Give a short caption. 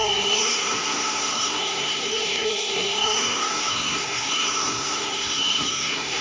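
Handheld cordless vacuum cleaner switched on.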